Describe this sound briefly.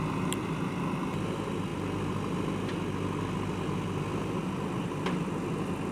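JCB 3DX backhoe loader's diesel engine running steadily as the machine works in deep mud, with a few short clanks.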